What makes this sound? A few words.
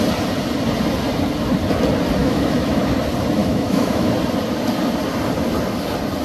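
ocean waves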